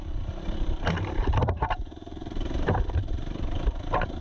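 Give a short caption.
Dirt bike engine running and revving up and down on a rough trail.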